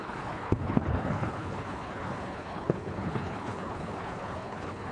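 Distant aerial firework shells bursting: one sharp boom under a second in and another about three seconds in, each trailing off in a low rumble, over steady outdoor background noise.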